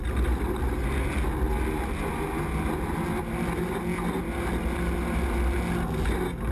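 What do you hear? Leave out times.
XY 1100R 4x4 buggy's engine running hard as it races over a dirt track, the pitch rising and falling as the driver accelerates and lets off. A steady rush of wind and ground noise runs under the engine on the onboard camera.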